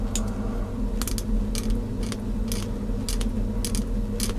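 Hobby knife blade scraping and paring a sprue nub off a small plastic model-kit part: a string of short, dry scratchy clicks.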